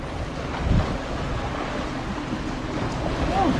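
Small sea waves washing against breakwater rocks, with wind buffeting the microphone in low rumbles, one stronger gust about a second in.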